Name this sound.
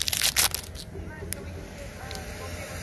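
card pack wrapper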